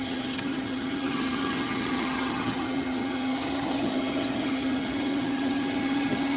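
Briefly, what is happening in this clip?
Wet/dry shop vacuum running with a steady motor whine while sucking up pieces of plastic.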